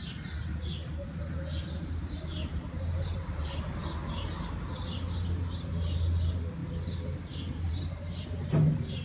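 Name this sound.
chirping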